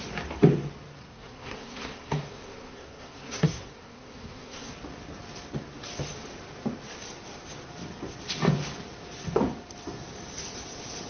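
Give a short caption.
Tinsel wand toy rustling in short bursts as Maine Coon kittens bat at it, with scattered thumps of paws landing on a wooden table.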